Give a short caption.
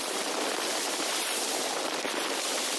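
Small sea waves washing and breaking over rocks.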